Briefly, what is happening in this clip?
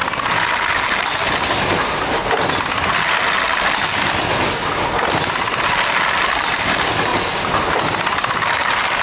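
Automatic dry-cell battery packaging machine with pneumatic cylinders running.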